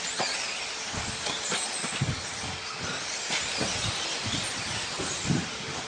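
1/10-scale electric off-road RC buggies racing on a carpet track: a steady high hiss of their electric motors and tyres, with several dull thumps, the loudest about two and five seconds in.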